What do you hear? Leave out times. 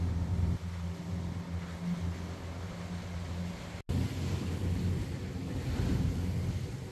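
Pontoon boat's outboard motor running steadily at cruising speed, with rushing wind and churning wake water.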